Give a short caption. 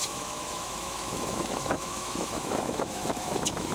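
Boat engine idling steadily, with a few sharp clicks.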